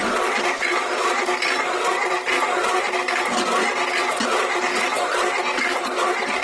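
Solar-powered Simple Pump deep-well piston pump running: a steady mechanical hum with a knock on each stroke, a little more than once a second.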